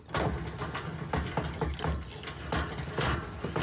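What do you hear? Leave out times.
Irregular metallic clicks and clunks from the F-150's underbody spare-tire winch as it is cranked down with the jack extension rod, paying out more cable.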